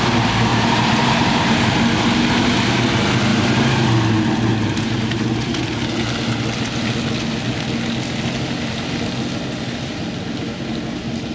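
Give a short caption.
Land Rover 101 Forward Control's Rover V8 engine running as the truck drives off.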